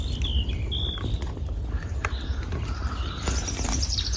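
Near-quiet forest ambience: a couple of faint bird chirps about half a second and a second in, and faint crackling rustle toward the end.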